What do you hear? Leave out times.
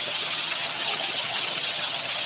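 Several thin streams of water splashing down a rock waterfall into a pool: a steady, even rush with a low hum underneath.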